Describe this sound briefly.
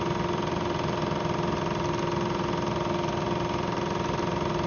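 8 mm film projector running steadily: a constant mechanical whirr and hum with an even hiss, not the sound of the streetcars on screen.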